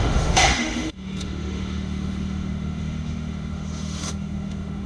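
Busy eatery noise for about a second, then after a sudden cut a steady low hum of a Suzuki car's engine idling, heard from inside the cabin with the driver's door open. A short slurp of soup comes about four seconds in.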